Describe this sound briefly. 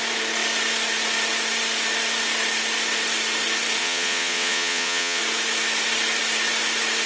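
Nutri Ninja personal blender running at full power, pureeing fruit, coconut milk, cabbage and spinach into juice.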